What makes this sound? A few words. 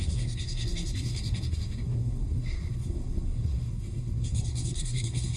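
marker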